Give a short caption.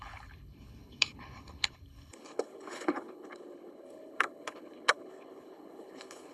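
Outdoor lakeside ambience: a steady low rumble with scattered faint bird chirps.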